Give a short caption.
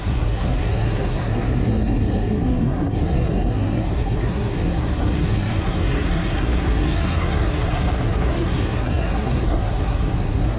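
Talaria Sting R electric dirt bike under way: the electric motor's whine, a single steady tone drifting slowly up and down in pitch with speed, over constant wind rush and road noise on the microphone.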